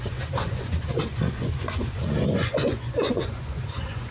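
A towel being rubbed briskly over a French bulldog's coat, in repeated short scratchy strokes. The dog makes a few short low vocal sounds about halfway through.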